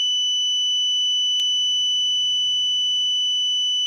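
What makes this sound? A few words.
multimeter beeper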